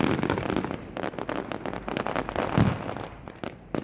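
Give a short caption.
Fireworks display: a rapid, near-continuous run of shell bursts, bangs and crackling.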